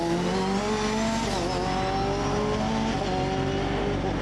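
Racing car engine accelerating hard: the pitch climbs, drops once at a gear change about one and a half seconds in, then climbs again through the next gear.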